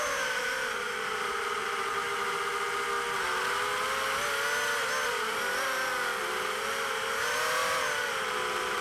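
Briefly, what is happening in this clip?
Onboard sound of an XHover MXP230 racing quadcopter in flight: its brushless motors and propellers whine, the pitch rising and falling with the throttle.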